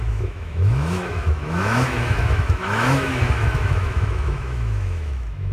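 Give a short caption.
2016 BMW Z4 sDrive35i's 3.0-litre twin-turbo inline-six, heard at the twin tailpipes, idling and revved in a string of short blips, each rising and falling back. There are two bursts of revs with steady idle between them and after them.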